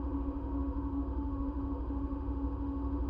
Mont-Saint-Guibert, Belgique - The dump
This factory is using biogas in aim to produce energy. Gas comes from the biggest dump of Belgium. Recording of an enormous burning torch, using contact microphone.
Mont-Saint-Guibert, Belgium